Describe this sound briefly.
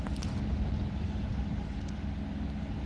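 Diesel shunting locomotive (401Da class) pulling out with a train of passenger coaches, its engine running with a steady low note.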